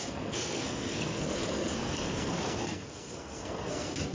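Steady workshop noise with a few sharp metal clicks as brake caliper parts are handled on a steel tool cart.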